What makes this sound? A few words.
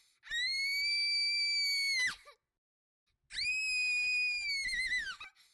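scream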